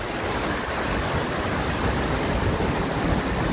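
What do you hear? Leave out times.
Steady rush of rain and wind in a thunderstorm, growing slightly louder.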